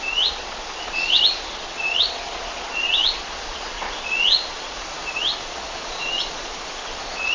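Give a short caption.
A bird calling over and over.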